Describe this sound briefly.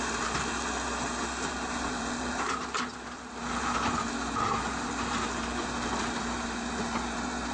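Cat 312 hydraulic excavator's diesel engine running steadily under working load, with repeated clatter and knocks as the bucket digs into rocky soil and dumps dirt and stones into a dump truck's steel bed.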